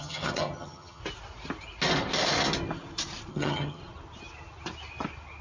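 Metal grill cooking grates being lifted out of the firebox: a clank, then metal scraping and sliding for about a second, then a few lighter knocks.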